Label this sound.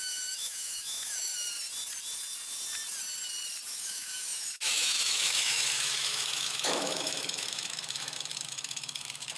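angle grinder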